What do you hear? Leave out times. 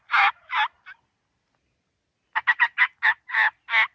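Hen turkey yelps made on a turkey call to draw in gobblers.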